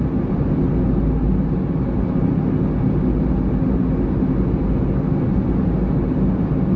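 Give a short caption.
Road noise of a car driving, heard from inside the cabin: a steady low rumble of tyres and engine.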